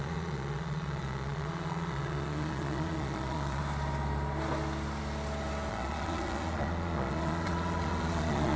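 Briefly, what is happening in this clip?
Diesel engine of a Cat 259B3 compact track loader running steadily.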